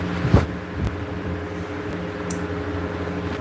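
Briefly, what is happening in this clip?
A steady low electrical hum with several even tones, like a running fan motor. Over it the phone is handled, with short knocks and rubs on the microphone.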